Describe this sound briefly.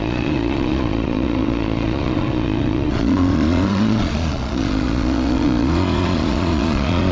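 Dirt bike engine running while being ridden, its pitch rising and falling with the throttle.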